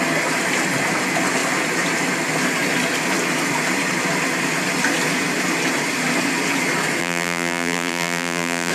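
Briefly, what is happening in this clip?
Water running steadily from a bathtub tap and splashing over a kitten held under it.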